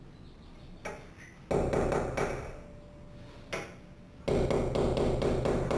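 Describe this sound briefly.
Hammer driving a chisel, chipping out mortar around a glass block in a glass-block wall. A few light taps.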